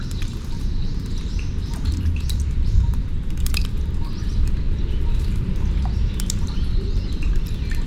garden, Chishakuin temple, Kyoto - rain drops onto stones and rainwater
gardens sonority
veranda, wooden flour, steps
1 November 2014, 11:01